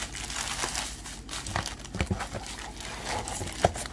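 Bubble wrap and a plastic bag crinkling and rustling as a laptop keyboard is pulled out of them by hand. Many small crackles run through it, with one sharper click near the end.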